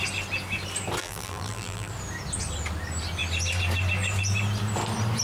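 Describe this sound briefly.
Small birds chirping.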